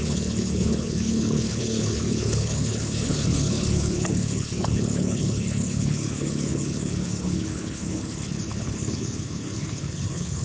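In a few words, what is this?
engine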